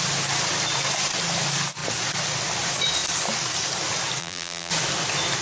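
Steady rain falling on shallow floodwater, a constant hiss with scattered small drips and plinks; the sound drops out very briefly about one and a half seconds in.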